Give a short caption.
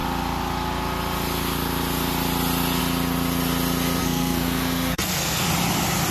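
Pressure washer running steadily: a small engine's drone under the hiss of the high-pressure water jet. The drone's tone changes abruptly a few times.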